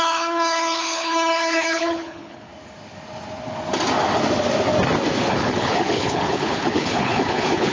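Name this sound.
train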